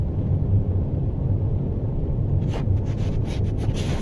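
Low steady room hum, then from about three seconds in a run of quick short scratches from a pen writing on paper.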